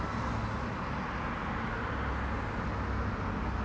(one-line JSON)
{"title": "Köln, Richard-Wagner-Str. - space between", "date": "2010-10-10 14:00:00", "description": "interesting place, kind of these unused spaces inbetween other structures. different kind of traffic sounds", "latitude": "50.94", "longitude": "6.93", "altitude": "53", "timezone": "Europe/Berlin"}